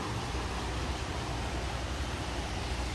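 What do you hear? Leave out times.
Steady rush of water from an artificial rock waterfall pouring into an indoor pond, over a low steady hum.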